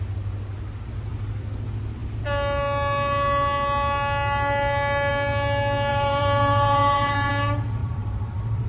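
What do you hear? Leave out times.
Diesel freight locomotive approaching with its engine rumbling low throughout.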